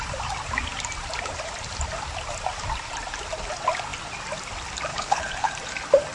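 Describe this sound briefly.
Shallow stream running over gravel and weed: a faint, steady babble of many small trickles and splashes.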